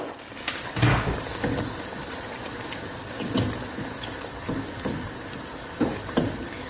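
Plastic spatula stirring chopped tomatoes into a simmering milky masala gravy in a non-stick pot, with scattered knocks of the spatula against the pan over a steady hiss of the simmering liquid. A louder stretch of stirring comes near the end.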